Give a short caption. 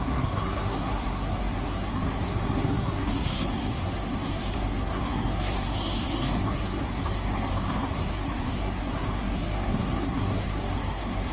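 Miniature homemade thresher machine running steadily as it threshes seed pods.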